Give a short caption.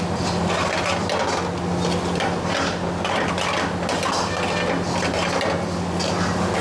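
A steel ladle stirring vegetables and paneer frying in butter in a steel pan: irregular metallic clinks and scrapes of ladle on pan over a light sizzle, with a steady low hum underneath.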